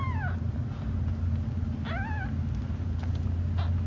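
Kitten meowing: three short, high-pitched mews about two seconds apart, each rising and then falling in pitch, over a steady low hum.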